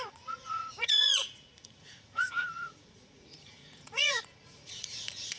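Indian ringneck parakeet giving four short chirping calls that rise and fall in pitch, the second the loudest and the third a short wavering note.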